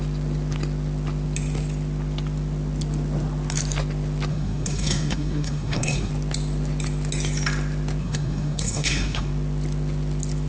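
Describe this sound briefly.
Close-miked eating: irregular clicks and clinks of a metal spoon against plates, mixed with chewing.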